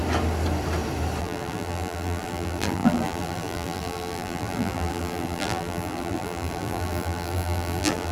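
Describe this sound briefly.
Crawler bulldozer's diesel engine running steadily under work.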